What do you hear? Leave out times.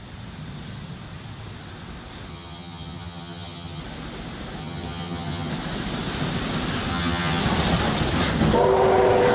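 Steam locomotive 3801's heritage train passing through a station at speed.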